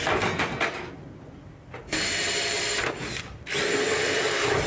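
Cordless drill drilling out the rivets that hold an old vent's aluminum frame in a trailer's aluminum shell. It runs in three bursts with short pauses between.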